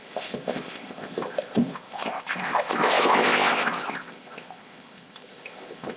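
Knocks and scuffs on an aluminium boat's deck and hull while a pike is being played on a heavily bent rod, with a sharp knock about one and a half seconds in. A louder rushing, splashing swell follows for a second or so, the hooked pike fighting hard.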